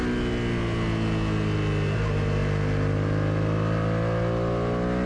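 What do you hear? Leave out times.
1999 Suzuki SV650S V-twin with an Akrapovic full exhaust system, ridden hard.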